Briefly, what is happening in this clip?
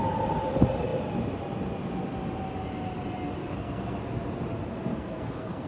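Tokyu 9000-series electric train slowing into the platform to stop.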